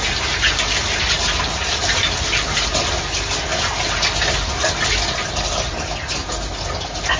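Kitchen tap running into a sink while plates are washed by hand, with small clinks of dishes now and then.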